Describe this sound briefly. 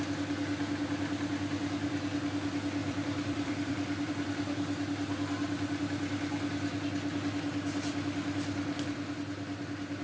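A motor running steadily with a constant, even hum.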